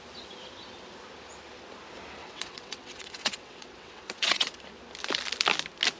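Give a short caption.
Honeybees humming around an open hive.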